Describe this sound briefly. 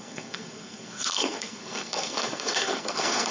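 Flamin' Hot Cheetos being bitten and chewed close to the microphone: faint, irregular crunching, with a few louder spells of crunching scattered through.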